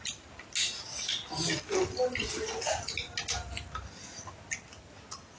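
Metal spoons clicking and scraping against a ceramic plate as food is scooped up: a string of quiet, irregular small clicks.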